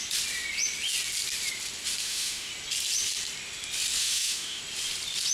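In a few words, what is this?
footsteps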